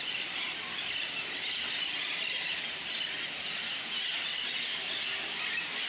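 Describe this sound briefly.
A flock of green parakeets screeching together, a continuous chorus of shrill overlapping calls, as they gather in their roost tree for the night.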